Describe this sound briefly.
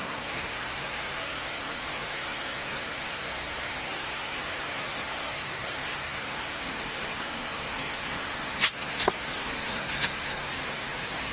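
Steady rushing noise throughout.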